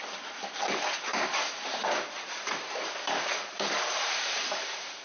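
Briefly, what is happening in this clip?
Irregular sharp knocks, about six of them, and rustling scrapes from a Russian Blue cat rolling on the carpet and pawing at the wall and front door.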